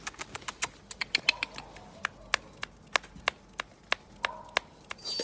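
A rapid run of sharp clicks, unevenly spaced at about three to four a second, with a faint high chirp near the end.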